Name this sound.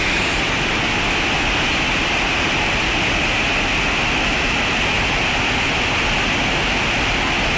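waterfall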